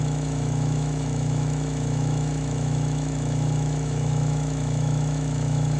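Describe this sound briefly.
Twin-head dry rocking-piston vacuum pump, electric, switching on and running.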